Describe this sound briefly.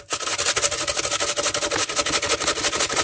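Raw white radish being grated by hand on a stainless steel grater.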